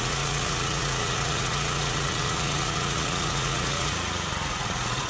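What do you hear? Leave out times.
Small propane-fuelled engine of a concrete floor edger running steadily at raised throttle, its centrifugal clutch engaged and the grinding plate spinning free with the machine tilted back.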